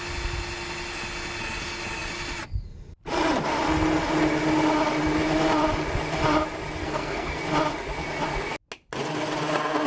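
Black & Decker 18-volt cordless drill driving a hole saw through a corrugated metal wall: a steady run, a brief stop about two and a half seconds in, a long run with the pitch wavering under load, then short on-off bursts near the end.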